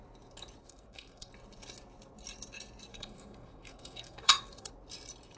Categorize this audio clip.
Sound effects > Objects / House appliances